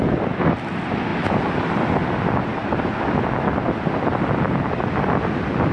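Steady wind buffeting the microphone over the wash of surf and moving water.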